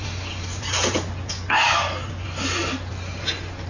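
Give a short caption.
Noodles being slurped from bowls of soup: several short noisy sucking bursts.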